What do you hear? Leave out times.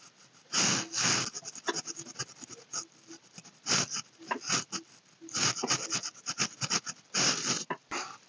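Makeup brush sweeping blush powder over the cheek: a run of short, soft, irregular brushing strokes, heard close on a clip-on microphone.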